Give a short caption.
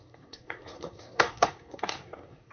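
Action-figure packaging being opened by hand: cardboard and plastic crinkling and rustling, with scattered sharp clicks and taps.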